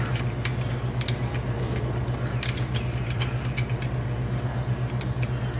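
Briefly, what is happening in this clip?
Light, scattered metallic clicks of a 10 mm socket and ratchet working loose a ground bolt on a tractor's intake manifold, a few clicks at a time at irregular spacing, over a steady low hum.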